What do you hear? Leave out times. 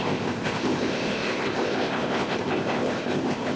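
Norfolk Southern freight train's cars rolling past steadily on steel wheels and rails, with a high wheel squeal that comes and goes.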